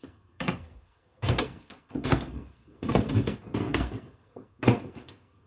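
A string of separate household knocks and thuds, a door among them; the sharpest knock comes about five seconds in.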